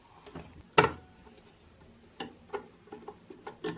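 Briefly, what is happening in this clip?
Scattered clicks, taps and light scraping of metal parts as a rusty vintage hand-crank coffee grinder is taken apart with a wrench and by hand, with a few sharper metal knocks.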